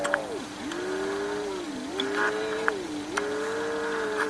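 Low heterodyne beat note whistling from an AM receiver: a weak broadcast station beating against the clock radio's local oscillator. Its pitch sags and swoops back several times as a finger pokes the coil cans and pulls the oscillator frequency, over a steady lower tone.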